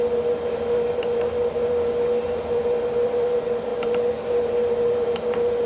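Steady machine hum with a constant tone, and a few soft clicks in pairs as the buttons on a Huanyang VFD's keypad are pressed.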